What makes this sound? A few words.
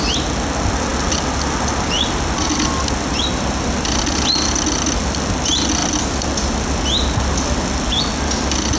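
animal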